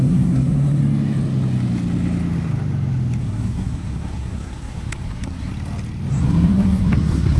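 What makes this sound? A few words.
jeep engine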